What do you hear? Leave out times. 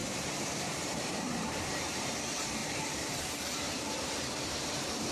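Automatic train-washing plant running: motor-driven rotary brushes scrubbing a passenger coach's side under spraying water, a steady rush of water and machinery.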